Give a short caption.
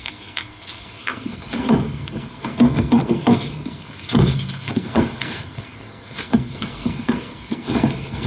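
Hand handling loose plastic and metal parts around a heat pump dryer's drive motor: irregular clicks, knocks and light rattles.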